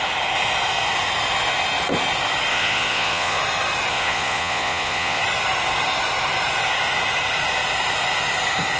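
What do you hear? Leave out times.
Handheld electric heat gun blowing steadily.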